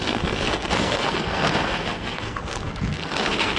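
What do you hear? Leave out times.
Organic lobster compost pouring out of its plastic bag onto the soil of a raised garden bed.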